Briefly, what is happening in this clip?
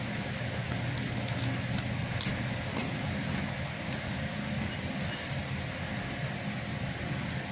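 Small hard plastic toy parts handled and snapped together, giving a few faint clicks and taps over a steady background hiss.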